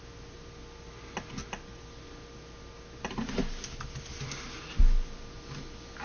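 Scattered clicks of a computer keyboard and mouse, with one dull low thump about four and a half seconds in, over a faint steady hum.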